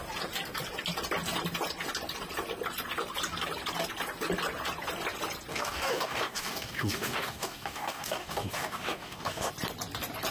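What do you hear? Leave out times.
Pigs eating from a feed trough: irregular wet chewing and smacking, with an occasional short grunt.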